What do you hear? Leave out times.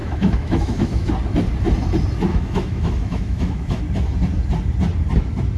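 Steam tank locomotive passing close by with regular exhaust chuffs and hissing steam, growing louder as it approaches.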